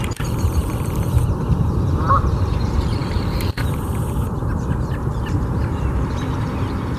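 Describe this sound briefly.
Wild birds calling: a few short, loud calls, some in quick pairs, with fainter high chirps, over a steady low rumble.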